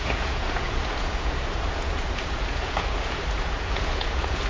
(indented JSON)
{
  "title": "path of seasons, first pond, park, maribor - ice flux",
  "date": "2014-02-05 17:55:00",
  "latitude": "46.57",
  "longitude": "15.65",
  "timezone": "Europe/Ljubljana"
}